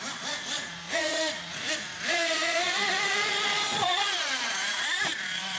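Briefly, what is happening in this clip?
Small nitro engine of a radio-controlled monster truck running and revving up and down as it is driven, its pitch rising and falling again and again.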